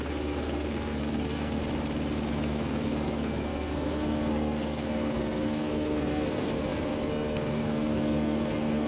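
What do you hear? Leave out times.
Aeronca Champ's engine and propeller running steadily at high power on the takeoff, heard from inside the cockpit with wind rush.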